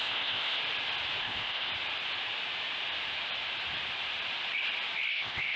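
Three short, sharp calls near the end, likely from an American kestrel arriving on the perch, over a steady hiss of wind and outdoor noise.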